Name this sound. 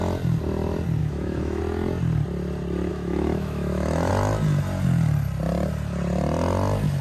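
dirt bike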